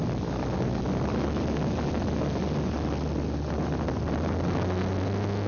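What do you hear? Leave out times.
Brushless electric motor and propeller of a GWS Slow Stick RC plane running at power, picked up by the camera mounted on the plane: a loud, steady rush of air and prop noise with a thin, steady high whine.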